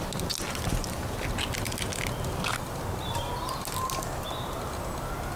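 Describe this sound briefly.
Boiled crayfish shells cracking and crunching as they are bitten and peeled.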